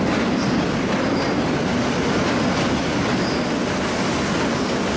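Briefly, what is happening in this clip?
Madrid Metro trains running through underground stations: a steady rumble of wheels on rail and running gear throughout.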